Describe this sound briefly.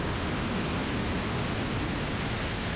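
Supercharged V8 engines of a Magnuson-supercharged Camaro SS and a Hellcat at wide-open throttle in a highway roll race, heard from a camera outside the car.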